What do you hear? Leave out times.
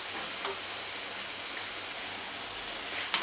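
Hot oil sizzling steadily as spinach and urad dal vadas deep-fry, with a couple of faint light clicks.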